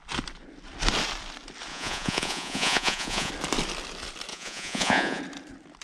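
Dry oak leaves and twigs crunching and rustling in irregular crackles as boots step through the leaf litter and a hand reaches into it to pick up a dead squirrel.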